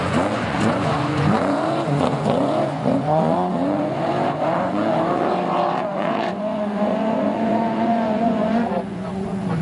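Several Class 3 autograss racing cars' engines revving hard on a dirt track, their pitch sweeping up and down over and over, then one note held steady at high revs through the second half.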